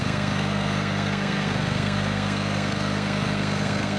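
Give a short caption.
1976 Lawn-Boy model 5245 push mower's two-stroke engine running steadily.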